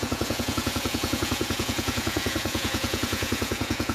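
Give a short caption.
Homemade engine-driven circular saw bench ripping a trembesi (rain tree) log into boards: the engine runs steadily under load while the blade hisses through the wood.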